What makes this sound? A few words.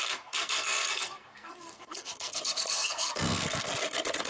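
cordless drill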